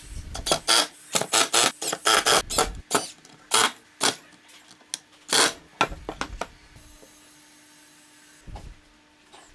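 Cordless driver sinking screws into plywood in a dozen or so short bursts, starting just under half a second in and stopping about six and a half seconds in.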